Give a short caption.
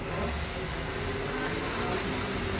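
Lamborghini Huracán EVO Spyder's 5.2-litre V10 running with a low rumble.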